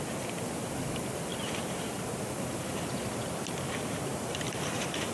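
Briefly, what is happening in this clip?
Bald eagle shifting and settling down into its stick nest over a steady outdoor hiss.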